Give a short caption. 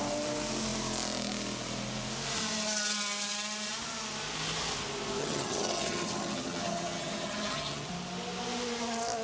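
Sports-prototype and GT race cars' engines under hard acceleration, several at once, their notes stepping in pitch as they shift up through the gears.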